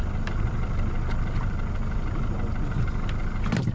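Fishing boat's engine running steadily as a low rumble, with one sharp knock near the end.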